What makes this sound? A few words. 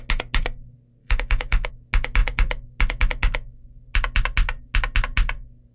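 mechanical keyboard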